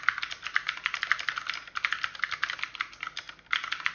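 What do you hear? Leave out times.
Fast typing on a ZSA Moonlander split mechanical keyboard fitted with clicky Cherry MX Blue switches: a dense, pretty loud run of sharp key clicks.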